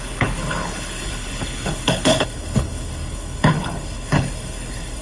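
A metal slotted spoon clinking and knocking against the frying pan and cookware a handful of times, scattered short hits over a steady low background.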